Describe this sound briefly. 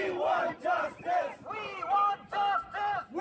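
Crowd of protesters chanting slogans in unison, led by a man shouting through a megaphone.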